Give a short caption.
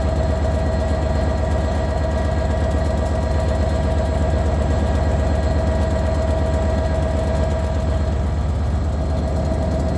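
Class 158 diesel multiple unit's underfloor diesel engines running as the train moves slowly through the station.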